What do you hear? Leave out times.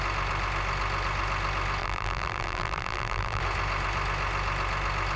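Cat 953D track loader's diesel engine idling steadily.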